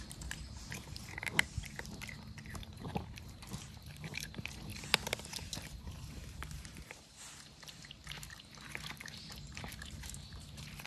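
Cats chewing dry kibble: faint, scattered crunching clicks over a low steady background hum.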